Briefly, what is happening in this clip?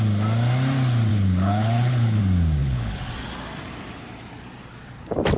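Car driving, heard from inside the cabin: steady engine and road noise.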